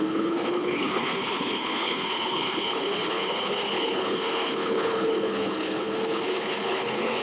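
Fox-body Ford Mustang's engine revved hard and held at high revs during a drag-strip burnout, spinning the rear tyres to heat them before a run. The revs climb at the start, sag briefly around one and a half seconds in, then rise again and hold steady until near the end.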